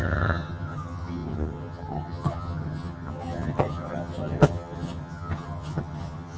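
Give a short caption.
A siren wailing, its pitch slowly rising and falling over and over, under scattered voices.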